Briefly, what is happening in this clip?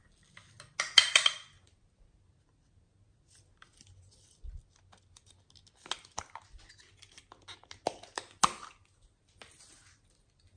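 Scattered short crinkles, squelches and taps from hands handling slime-making materials: a foam squishy toy squeezed, and a plastic piping bag of clay squeezed out over slime in a glass dish.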